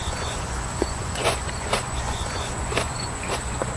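A person chewing a bite of raw apple sweet pepper close to the microphone: a run of crisp crunches, about two a second.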